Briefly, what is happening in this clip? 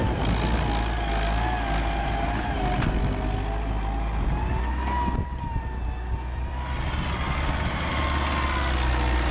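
Tractor diesel engine running steadily under load while pulling a plough through the soil, with a high whine that wavers in pitch over its low hum.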